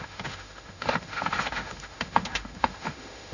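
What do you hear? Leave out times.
Plastic steering-column shroud halves of an Alfa Romeo 105-series GT Junior being worked into place around the column by hand.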